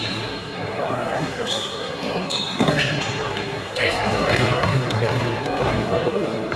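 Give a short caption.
Futsal game on an indoor court: players shouting and calling to one another, echoing in a large sports hall, with the ball being kicked and bouncing on the wooden floor.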